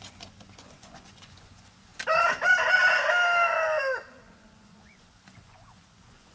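A rooster crows once, about two seconds in: a single call of about two seconds that holds its pitch and then drops off at the end. Faint scattered ticks and scratches sound around it.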